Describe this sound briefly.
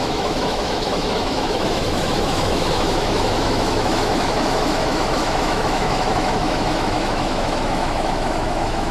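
BR Class 24 diesel locomotive 5081 pulling a train away past the listener.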